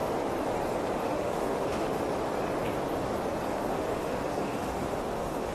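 Pine-forest ambience: a steady, even hiss with a few faint short chirps from birds and scattered faint high ticks.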